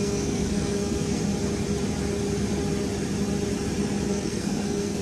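Combine harvester running steadily, a constant drone with a steady low hum.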